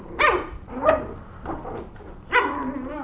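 Five-week-old Maltese-mix puppies barking: two short, sharp barks about half a second in and half a second later, then a longer bark near the end whose pitch wavers.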